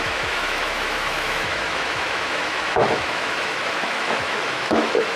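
Cabbage and chicken sizzling in a skillet, a steady hiss, with two brief sharp sounds about two and a half and four and a half seconds in.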